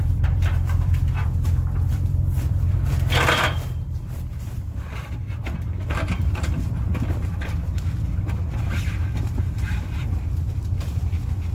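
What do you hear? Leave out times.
Apple tree leaves and branches rustling with scattered light snaps and clicks as apples are picked by hand from a ladder, over a steady low rumble.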